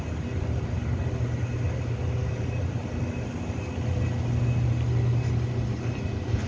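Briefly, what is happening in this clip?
Steady low drone of running machinery.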